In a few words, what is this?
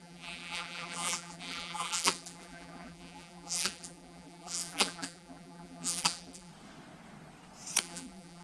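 scissors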